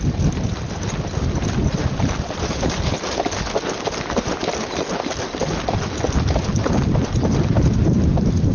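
Hoofbeats of several horses on a dirt trail, a continuous, uneven clatter of strikes.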